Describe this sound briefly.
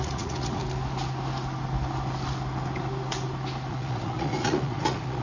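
A metal spoon clinking and scraping against a large metal wok while a soup is stirred, a few sharp clinks scattered through, over a steady low hum.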